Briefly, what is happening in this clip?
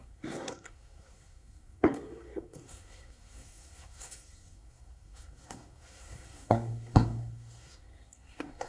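Cardboard phone box and its plastic wrap being handled and opened: rustling, scraping and light clicks, with three louder knocks, the loudest late on.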